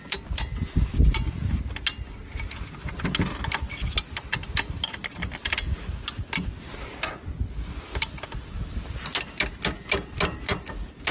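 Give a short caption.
Ball-peen hammer striking a steel punch to drive the cross pins out of a Hi-Lift jack's climbing mechanism.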